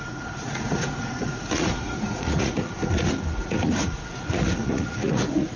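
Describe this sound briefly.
Footsteps going down carpeted stairs.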